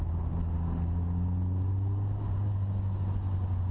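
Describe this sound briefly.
Renault Clio Sport 172's 2.0-litre four-cylinder engine pulling the car along, heard from a camera on the car's side with road noise.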